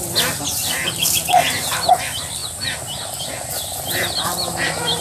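Birds chirping in short, repeated high calls throughout, with two short, louder calls a little over two and just under two seconds in.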